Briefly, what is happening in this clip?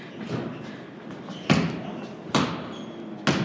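A basketball being dribbled on a wooden plank floor: a faint bounce.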